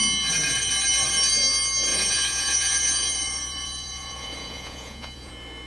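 Altar bells ringing at the elevation of the bread and cup: a high metallic ring of several tones that dies away over a few seconds.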